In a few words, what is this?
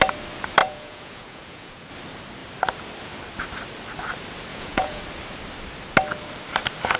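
knocks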